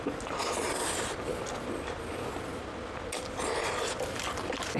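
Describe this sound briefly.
A person chewing and biting food close to the microphone, with scattered short clicks and brief noisy bursts of mouth sounds.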